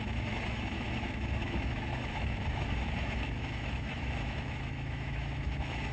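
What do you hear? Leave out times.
Motorcycle engine running steadily at road speed, mixed with wind and road noise on the rider's camera.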